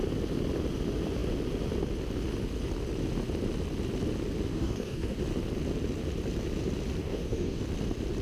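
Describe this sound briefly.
Light aircraft flying low: a steady, loud rush of wind on an outside-mounted microphone blends with the engine and propeller, unchanging throughout.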